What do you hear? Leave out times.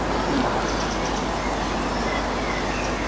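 Birds chirping: short, scattered high calls and twitters over a steady background hiss.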